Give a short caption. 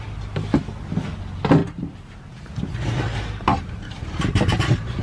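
A plywood board being set down and shifted on an aluminium folding ladder.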